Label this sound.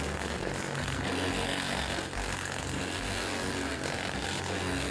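massage gun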